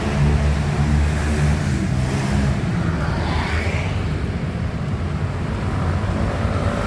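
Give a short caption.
Street traffic: a steady low engine hum with several vehicles passing one after another, each rising and fading.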